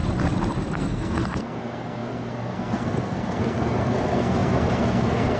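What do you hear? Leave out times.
Jeep Grand Cherokee L being driven over a rough test-track surface: a steady low engine hum with tyre and road rumble.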